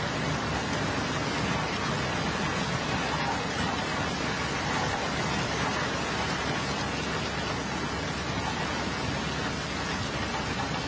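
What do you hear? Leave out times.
Steady rushing of water washing across a barge deck, with a low machine hum underneath.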